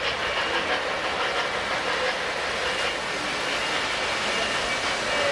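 O-gauge three-rail model freight train running past, its boxcars rolling over the track with a steady rumble.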